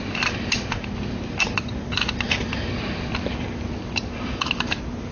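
Sharp, irregular metallic clicks and clinks of a screwdriver working screws into an aluminium motor mounting plate, as the screws are snugged up. The two loudest clicks come about a half and one and a half seconds in.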